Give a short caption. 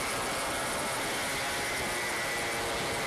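Yamaha RX King 135cc two-stroke motorcycles riding in a group, the single-cylinder engines buzzing steadily at cruising speed with small shifts in pitch.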